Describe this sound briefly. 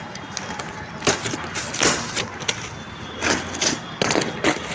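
Cardboard shipping box being handled and its clear packing tape slit open with a utility knife: irregular crackles, scrapes and rustles of tape and cardboard.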